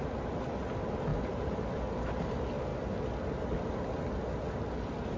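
Steady low rumble of cars in a motorcade.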